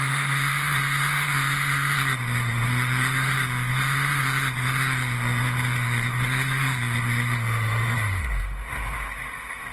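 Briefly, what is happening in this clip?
Small two-stroke gas outboard of an RC F1 tunnel boat, heard from a camera on its deck, running at a steady low pitch.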